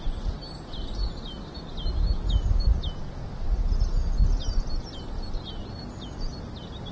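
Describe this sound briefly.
Small songbirds chirping and trilling almost continuously, with short high notes.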